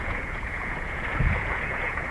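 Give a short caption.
Water sloshing and swirling around the legs of a person wading slowly through a waist-deep creek.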